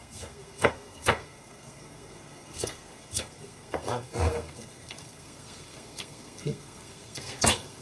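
Kitchen utensils and dishes being handled, giving about nine scattered knocks and clinks, the loudest near the end, over a faint steady hiss.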